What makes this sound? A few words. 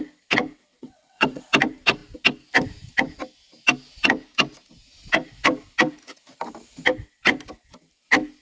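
wood chopping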